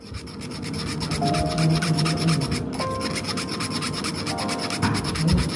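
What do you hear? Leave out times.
Spoon rubbing matcha powder through a fine stainless-steel mesh sieve: a rapid, continuous scraping rasp of the spoon against the mesh.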